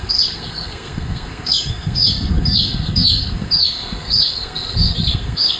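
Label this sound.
chick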